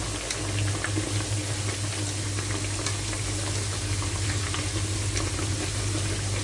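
Potato, tuna and surimi fritters deep-frying in plenty of olive oil: a steady bubbling sizzle with scattered small pops.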